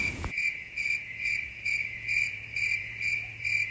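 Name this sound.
cricket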